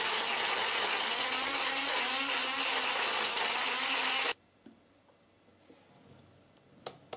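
Electric blender (mixer grinder) running with its lid held down, grinding chunks into a coarse crumb: a motor whine over a rattling churn, cutting off abruptly about four seconds in. Near the end come a few sharp taps as the ground mix is knocked out of the jar.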